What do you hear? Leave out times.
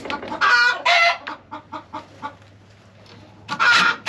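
Chickens cackling from the coop.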